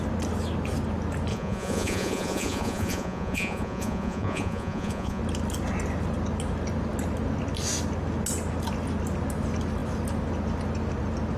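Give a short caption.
Close-up eating sounds: wet chewing and slurping, with utensils clicking against dishes a few times, over a steady low hum.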